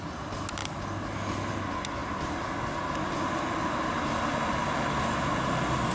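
1993 Chevrolet Corvette with a 5.7-litre LT1 V8 running as the car drives up at low speed. The engine and tyre noise grow steadily louder as it approaches.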